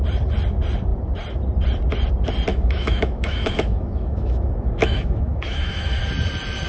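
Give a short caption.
Cordless drill run in short trigger bursts and longer spells while boring into dead wood.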